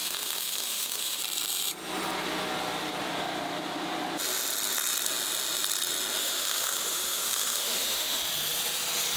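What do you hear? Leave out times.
Metal fabrication work in a run of short takes: power-tool cutting and grinding, and arc welding.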